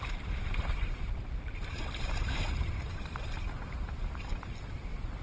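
Shallow sea water lapping and sloshing around a camera held at the surface, with scattered small splashes and drips and a steady low rumble on the microphone.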